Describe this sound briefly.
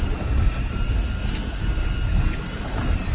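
Steady motor whine that wavers slightly in pitch, over the low gusting rumble of wind on the microphone aboard a fishing boat at sea.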